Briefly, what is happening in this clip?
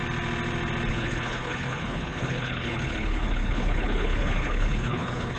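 New Holland tractor's diesel engine running, heard from inside the cab while the front loader lifts and moves a round hay bale, with a whine that rises and falls in pitch again and again.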